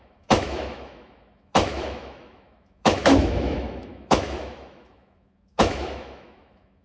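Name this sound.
gunshot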